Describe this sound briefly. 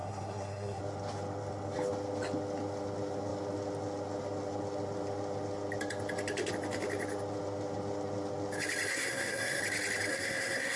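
Myford ML7 lathe running with a steady hum while a tool cuts free-cutting mild steel bar, the cutting noise rising in stretches.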